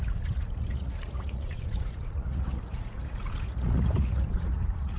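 Water rushing and trickling off a wingfoil board and foil, with wind buffeting the microphone in a steady low rumble; the sound swells briefly about four seconds in.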